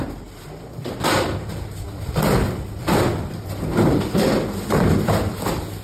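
Large sheets of corrugated cardboard packaging being pulled, bent and folded by hand, giving a series of sharp scrapes and thumps, about six in all.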